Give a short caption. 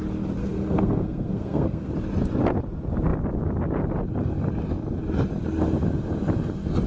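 Jet boat with a Berkeley jet pump running on a river, the pump's water circulation and wind louder than the engine.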